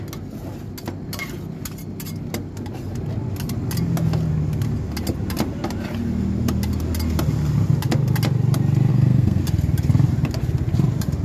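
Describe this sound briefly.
Metal spatulas rapidly chopping and scraping on the steel freezing plate of a rolled ice cream machine as the chocolate ice cream base is worked and sets: a continuous clatter of quick taps.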